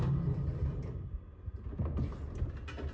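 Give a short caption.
A metal bundt cake pan is set on a wire oven rack and the oven door is pushed shut: metallic clatters.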